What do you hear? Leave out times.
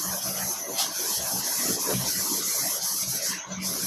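A hand-held eraser rubbing marker off a whiteboard, making a steady scrubbing hiss.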